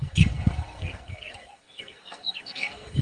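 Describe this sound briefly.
Short high chirps and a few longer, thin calls that bend down in pitch, from a downy eagle chick and the birds around its nest.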